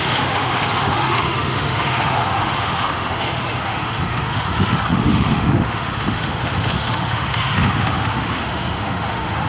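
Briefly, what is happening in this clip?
Class 33 diesel locomotive hauling a passenger train.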